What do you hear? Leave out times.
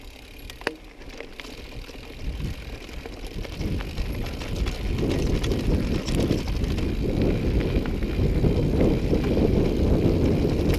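Mountain bike rolling down a rough trail: a steady rumble of tyres on the ground with many small knocks and rattles from the bike.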